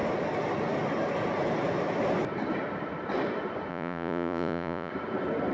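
Engine lathe running with a tin bronze gear blank spinning in its chuck: a loud, steady mechanical rumble, with two brief clicks about two and a half and three and a half seconds in.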